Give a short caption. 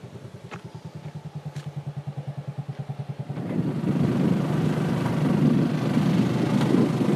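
Motorcycle engine running while riding, its firing an even, fast pulse under everything.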